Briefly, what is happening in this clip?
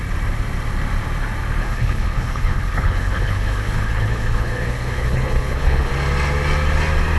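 BMW K1100LT's inline four-cylinder engine running under way.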